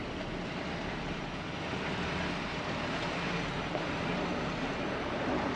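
Semi-truck engine running and steady cab noise from inside a Freightliner Cascadia's cab as the truck moves slowly and turns.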